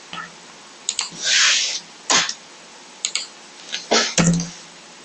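Scattered, quiet computer mouse and keyboard clicks, singly and in quick pairs, as text is edited in a document, with a brief soft hiss about one and a half seconds in.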